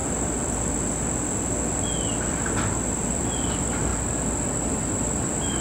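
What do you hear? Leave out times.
Steady high-pitched insect chorus.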